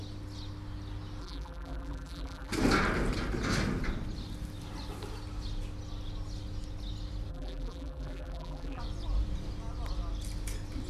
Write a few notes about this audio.
migrant and local workers sorting garbage at one of the rare recycling sites. this one is located near a huge landfill in the north of Malta, a highly controversial project. Almost all waste of Malta goes here, but the disposal is not safe, according to EU assessment, poisonous fluids etc. are migrating into the ground, water and sea. (SD702, DPA4060)